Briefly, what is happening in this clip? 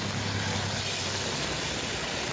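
Jakarta–Bandung high-speed railway inspection train running past at speed.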